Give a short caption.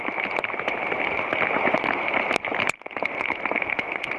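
Heavy rain falling on the river as a steady hiss, with raindrops striking the camera as many sharp ticks.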